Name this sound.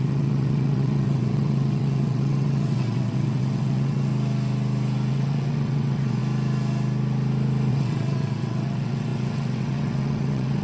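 riding mower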